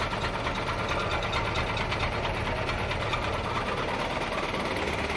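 1999 Mahindra Commander jeep's DI diesel engine idling steadily, heard close to its exhaust tailpipe.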